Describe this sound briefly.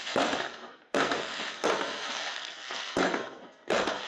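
Fireworks display going off at close range.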